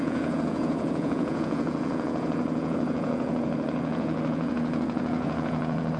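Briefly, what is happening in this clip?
Bell 206 JetRanger helicopter lifting off and climbing away: the steady whine of its Allison 250 turboshaft and the rapid beat of its main rotor at takeoff power.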